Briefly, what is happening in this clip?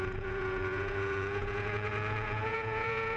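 Sport bike's engine at race speed, heard from a camera mounted on the bike, over a rush of wind.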